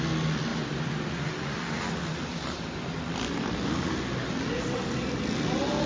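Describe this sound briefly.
Several racing quad ATV engines running together, their pitches wavering as riders throttle on and off.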